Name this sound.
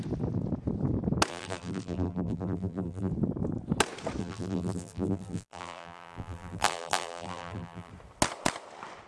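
gunshot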